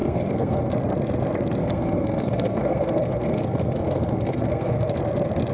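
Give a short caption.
A cyclocross bicycle in motion.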